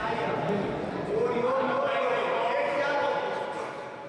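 Men's voices shouting, loudest in the middle, with one drawn-out shout that rises slightly in pitch about one and a half seconds in.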